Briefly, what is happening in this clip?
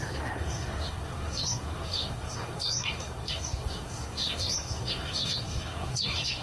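Birds chirping faintly.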